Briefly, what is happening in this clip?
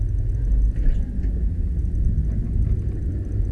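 Steady low rumble on a body-worn camera while walking.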